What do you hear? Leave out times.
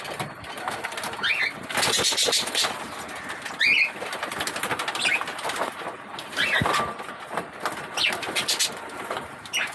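Budgerigars bathing in a water bowl.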